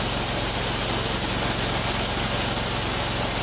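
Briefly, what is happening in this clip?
Bandsaw sawmill's engine running steadily just after being started, with a constant high-pitched whine over it.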